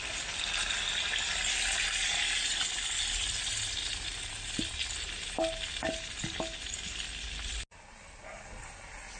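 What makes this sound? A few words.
frying eggs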